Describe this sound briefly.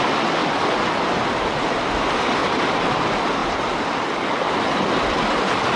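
Small surf washing onto a sandy beach, a steady hiss of water that swells and eases gently.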